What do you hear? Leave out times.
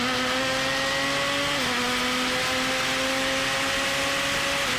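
Open-wheel formula race car engine heard from the cockpit at racing speed: the revs drop off and climb again several times as the car brakes, shifts down and powers out of corners.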